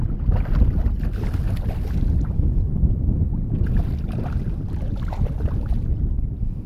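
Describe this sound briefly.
Steady wind rumble on the microphone over shallow saltwater lapping and splashing, as a hooked redfish thrashes at the surface.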